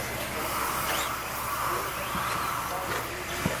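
Electric RC buggies racing on a dirt track: a steady whir of motors and drivetrains with tyres on dirt, swelling slightly in the middle as cars pass.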